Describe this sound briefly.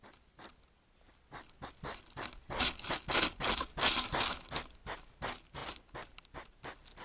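European hedgehog foraging right at the trail camera, a rapid run of small scratching and crunching clicks and scrapes.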